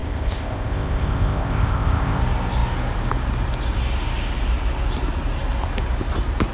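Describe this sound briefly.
Steady, high-pitched chorus of forest insects buzzing without a break, with a low rumble and a few faint clicks underneath.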